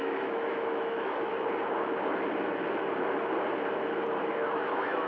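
CB radio receiver hissing with steady static from a weak, noisy signal, a faint steady tone running under the hiss.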